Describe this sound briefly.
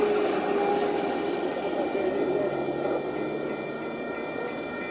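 A rail vehicle running on the nearby track, with steady high-pitched ringing tones throughout.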